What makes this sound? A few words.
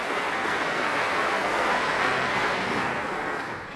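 applause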